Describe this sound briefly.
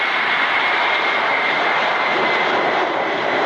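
Boeing 747-400F's four jet engines at taxi power.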